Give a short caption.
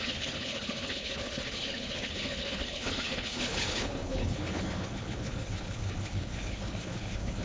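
1976 Chevy Blazer's V8 running with the air cleaner off the carburetor.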